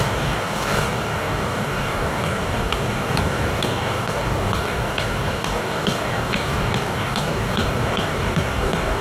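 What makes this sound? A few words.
tool strikes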